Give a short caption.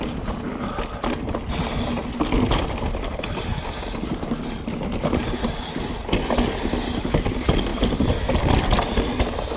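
Mountain bike descending a bumpy dirt trail: the tyres rumble over the ground while the bike rattles and clatters over rough spots, with frequent sharp knocks throughout.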